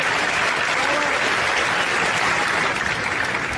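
Arena crowd applauding after a point, the clapping thinning out near the end.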